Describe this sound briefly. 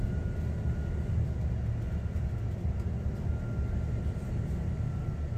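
Inside an Alexander Dennis Enviro400 MMC double-decker bus under way: a steady deep drone of engine and road noise.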